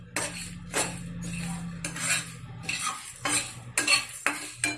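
A utensil stirring and scraping dry whole spices (cumin, coriander seeds, fennel, cloves, peppercorns and dried red chillies) around a nonstick kadai as they dry-roast. The strokes come quick and irregular, about two a second, over a low steady hum.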